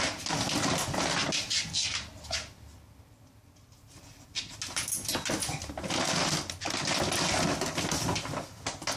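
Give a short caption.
Large plastic dog food bag crinkling and rustling in irregular bursts as a dog noses and paws into it.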